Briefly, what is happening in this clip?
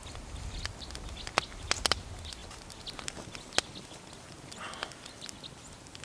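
Small campfire of sticks crackling, with irregular sharp pops and snaps scattered throughout.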